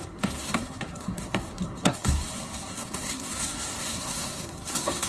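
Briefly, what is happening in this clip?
Kitchen handling sounds: repeated light knocks and clicks of utensils, bowls and food being handled at the counter and sink.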